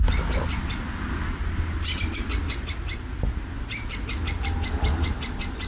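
Squirrel calling in quick runs of short, high-pitched chattering notes, about six or seven a second, in three bouts. A thump sounds near the start.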